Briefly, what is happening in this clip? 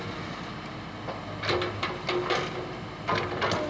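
A hydraulic excavator's diesel engine running steadily.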